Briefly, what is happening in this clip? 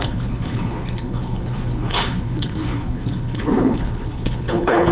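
Table sounds of eating fried chicken by hand: scattered short clicks and knocks of a ceramic plate and utensils as pieces are picked up and put down.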